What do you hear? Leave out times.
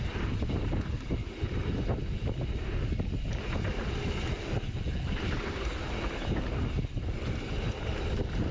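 Mountain bike riding down a dirt trail: a loud, steady rumble and rattle of tyres, chain and frame over rough ground.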